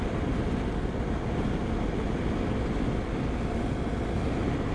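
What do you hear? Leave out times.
Steady wind rush and engine drone of a BMW GS Adventure motorcycle cruising at about 96 km/h, heard from on the bike.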